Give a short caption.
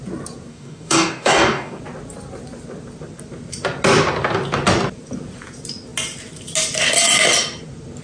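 Small containers and jars knocking and clattering against clear plastic storage bins as they are set in and moved around. Irregular separate knocks, a handful of them.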